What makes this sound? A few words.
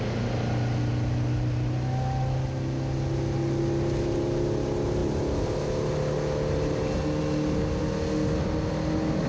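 boat engine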